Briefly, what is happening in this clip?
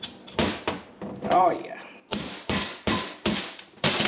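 Metal clinks and knocks as a cast wheel hub and its studs are handled on a steel workbench.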